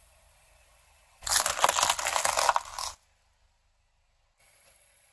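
Car tyre rolling over three small plastic spring toys (mini slinkies), crushing them: a dense run of plastic crackling and snapping that starts about one and a half seconds in and lasts about a second and a half.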